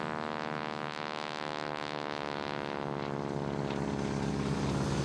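Propeller aerobatic plane's engine running as it flies past, a steady drone whose pitch shifts slightly.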